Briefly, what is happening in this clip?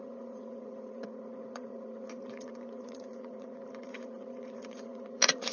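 Granola poured into a glass bowl of sliced banana and yogurt.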